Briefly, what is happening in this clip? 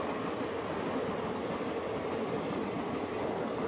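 Indian Railways express passenger coaches rolling past close by: a loud, steady noise of steel wheels running on the rails.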